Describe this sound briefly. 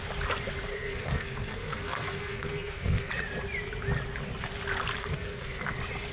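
Wild boar moving in and around a shallow muddy puddle: water sloshing and splashing, with scattered knocks and clicks.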